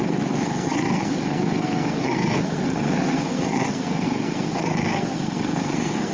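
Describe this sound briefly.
Domestic cat purring steadily and faintly, close up.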